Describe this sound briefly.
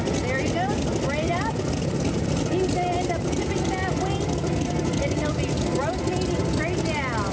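Radial piston engines of taxiing WWII Navy fighters, among them an FM-2 Wildcat, running at low power as a steady loud drone.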